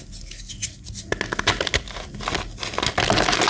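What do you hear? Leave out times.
Hands squeezing and crushing crumbly reformed gym chalk, a dry crunching and crackling as the pressed chalk breaks into pieces and powder. The crunches come irregularly, with a few short pauses between handfuls.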